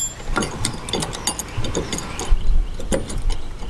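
Irregular light metallic clicks of a hand wrench and hex key working the bolts of a metal bed-rack bracket, with a low rumble coming in about halfway through.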